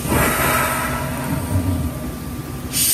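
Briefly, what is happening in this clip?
A woman taking a slow, deep conscious breath: a long, soft in-breath.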